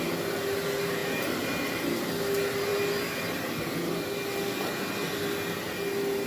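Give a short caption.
Upright vacuum cleaner running continuously as it is pushed back and forth over carpet, a steady motor hum throughout.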